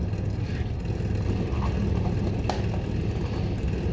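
Steady low hum of a kitchen extractor hood's fan motor, with a single sharp click about two-thirds of the way in.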